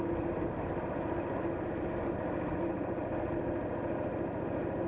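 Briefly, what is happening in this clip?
Cruiser motorcycle engine running steadily while the bike is ridden, an even note that holds its pitch throughout.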